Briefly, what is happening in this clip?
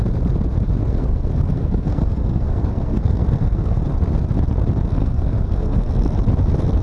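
Road vehicle on the move: steady engine and road noise, heavily buffeted by wind on the microphone.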